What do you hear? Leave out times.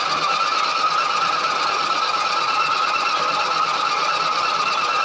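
Belt-driven maize sheller running steadily while shelling corn, a constant high whine over a dense hiss of machinery and kernels.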